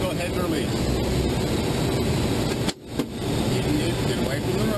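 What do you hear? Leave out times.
Steady rush of air streaming past a sailplane's canopy in gliding flight, loud and even inside the cockpit.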